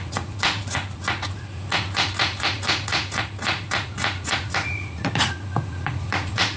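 Kitchen knife chopping bawang bulbs on a cutting board: sharp knife taps about three to four a second, with a brief pause near the end, over a steady low hum.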